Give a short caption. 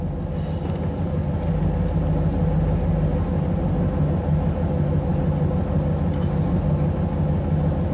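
1985 Camaro IROC-Z's 305 Tuned Port Injection V8 (LB9), fitted with a very mild Lunati cam, idling steadily in park while it warms up from a cold start, heard from inside the cabin.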